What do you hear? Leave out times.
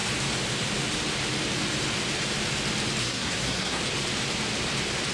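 Cars of a model freight train rolling over the layout's track.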